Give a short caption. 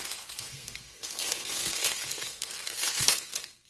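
Small plastic bags of diamond-painting drills crinkling as they are handled, with two brief pauses.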